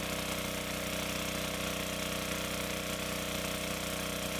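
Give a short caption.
Portable petrol-engine water pump running steadily at full throttle, pumping pond water out through its discharge hose.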